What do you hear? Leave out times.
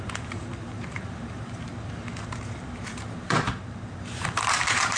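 A 3x3 speedcube, a Fangshi ShuangRen V2, being turned very fast by hand.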